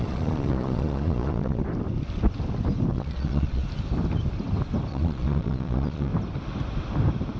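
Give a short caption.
Wind buffeting a camcorder microphone while filming from a moving bicycle: a steady, gusty rushing noise.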